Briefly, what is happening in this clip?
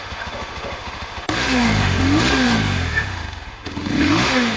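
Lifan KPR 200 single-cylinder motorcycle engine heard at its exhaust: idling steadily.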